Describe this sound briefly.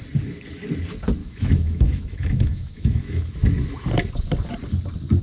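Handling noise of a catfish rod being pulled from its boat-mounted holder and a fish being fought and reeled in: irregular knocks and clicks against the boat over a low rumble.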